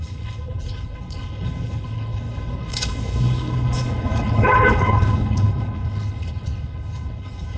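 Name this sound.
puppy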